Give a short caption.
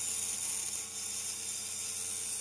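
MicroMark micro table saw running with a steady high-pitched whir as a thin strip of wood is fed through its blade in a rip cut.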